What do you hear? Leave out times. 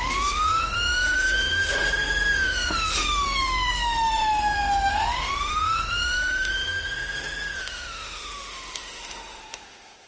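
Emergency-vehicle siren in a slow wail.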